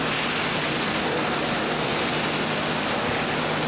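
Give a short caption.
Steady rushing noise of inline roller hockey play.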